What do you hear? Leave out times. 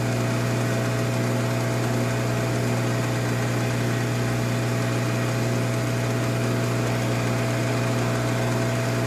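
Hot air rework station running steadily, a constant rush of air with a low electrical hum, while it heats a phone circuit board to solder a replacement microphone.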